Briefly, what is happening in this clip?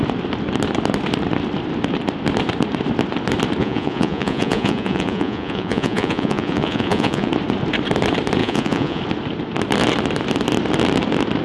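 City fireworks display going off in a dense, continuous barrage.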